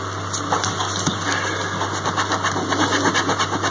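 A coin scratching the silver latex coating off a paper scratchcard in quick, repeated strokes, faint and steady.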